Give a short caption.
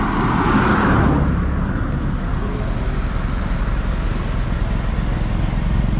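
Two motor vehicles pass on the road, each swelling up and fading away.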